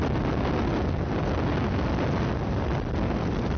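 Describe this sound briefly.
Wind rushing over the microphone on a motorcycle at highway speed, mixed with the bike's engine and road noise, loud and steady.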